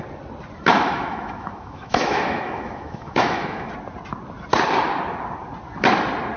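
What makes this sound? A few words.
tennis ball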